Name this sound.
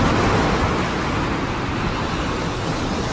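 debris flow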